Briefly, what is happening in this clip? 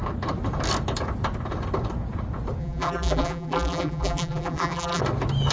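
Hand ratchet clicking in short, irregular strokes as it works a fastener on the airbag sensor mount.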